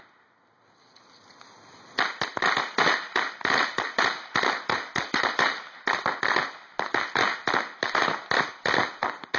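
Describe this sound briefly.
Cutting Edge ladyfinger firecrackers going off in rapid strings of sharp cracks.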